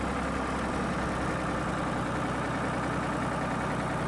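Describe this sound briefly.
1989 Ford 3910 Series II farm tractor's three-cylinder engine running steadily, its note shifting in pitch a few times.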